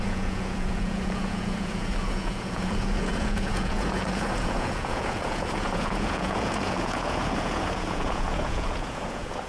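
Nissan Serena minivan pulling away slowly across gravel: a low engine hum with tyres crunching and popping on loose stones, the engine fading as the van moves off.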